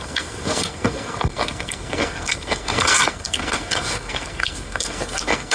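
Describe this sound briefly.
Irregular clinks of spoons against plates and dishes, with crunchy chewing of lotus-stem salad. The clicks are scattered.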